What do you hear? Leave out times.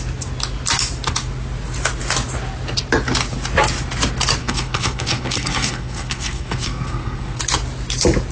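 Scattered light clicks and taps of nail-stamping tools being handled on a work mat: a clear stamper, a metal stamping plate and polish bottles set down and picked up. The clicks are irregular.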